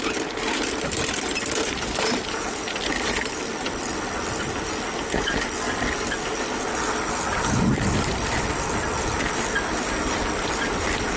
Upper Mount Royal, Calgary, AB, Canada - Riding My Rusty Bike To the Store and Back
For this recording, I mounted an H4N onto my bike and pressed the red button. This recording was part of the Sonic Terrain World Listening Day 2014 Compilation [STR 015].
7 April 2014